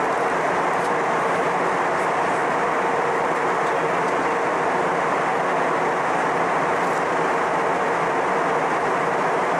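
Steady cabin noise inside a jet airliner at cruise: the even rush of engines and airflow past the fuselage, unchanging in level.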